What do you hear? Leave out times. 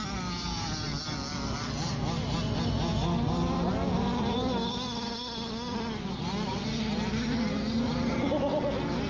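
50.8cc O'Neill Brothers inline twin two-stroke engine of an HPI Baja 5B 1/5-scale RC buggy, running on methanol and revving up and down continuously as the buggy is driven hard.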